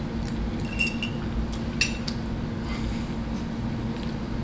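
A metal fork clinks against a china plate a few times, sharpest about one and two seconds in, with quiet chewing, over a steady low hum.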